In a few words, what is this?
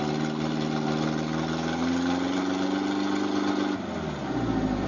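truck engine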